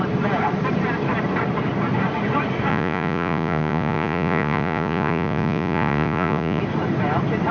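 Steady road and engine noise heard from inside a moving car's cabin, with faint talk underneath.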